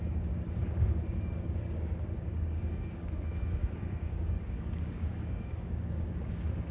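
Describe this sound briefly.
Steady low drone of the lake freighter John J. Boland's engines carrying across the water, with a few faint steady tones above it. Light wind buffets the microphone now and then.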